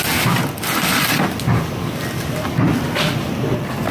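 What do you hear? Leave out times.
Irregular knocks, bumps and rustling as a heavy cement planter holding a snake plant is handled, lifted and carried.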